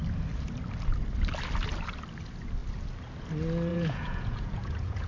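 Wind buffeting the microphone and water splashing and trickling at the waterside, with a few short clicks. About three and a half seconds in, a man gives a short hum.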